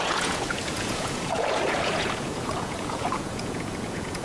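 Legs wading through shallow lake water: a splash at the start as he steps forward, then fainter sloshing and lapping around his legs.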